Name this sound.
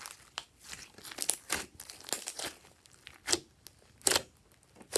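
slime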